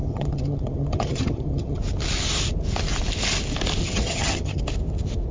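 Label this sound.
wrapping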